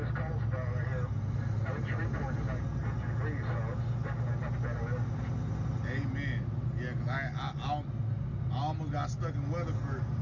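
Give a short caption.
Steady low drone of a semi-truck's engine and road noise heard inside the cab at highway speed, with people talking over it throughout.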